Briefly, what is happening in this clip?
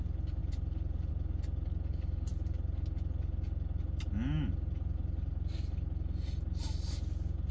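Steady low rumble of a truck's idling engine heard inside the cab, with scattered small clicks of chewing.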